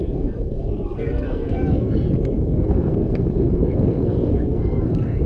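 Wind buffeting the microphone, a steady low rumble. Faint voices can be heard about one to two seconds in.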